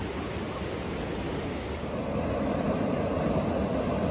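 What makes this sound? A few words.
weir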